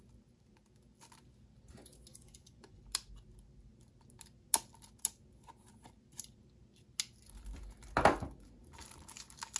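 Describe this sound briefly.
Plastic shrink-wrap on a Blu-ray case being picked at with fingers.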